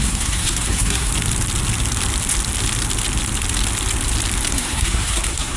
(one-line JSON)
{"title": "Utena, Lithuania, under the umbrella", "date": "2021-04-01 16:30:00", "description": "strangely, 1st April, snow is falling down and I standing under the umbrella with ambisonic headset listening to quarantine town...", "latitude": "55.51", "longitude": "25.59", "altitude": "113", "timezone": "Europe/Vilnius"}